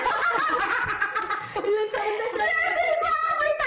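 Several young women laughing and giggling together, with snatches of excited chatter mixed in.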